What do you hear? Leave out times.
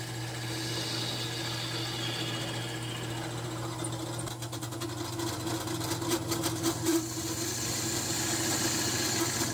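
Wood lathe running steadily while a gouge cuts into a spinning cherry-burl plate blank: several cutting passes, each a scraping hiss that slides down in pitch.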